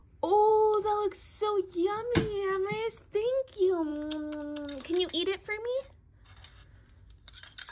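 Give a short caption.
A young child's voice making wordless, high-pitched vocal sounds with held and gliding notes.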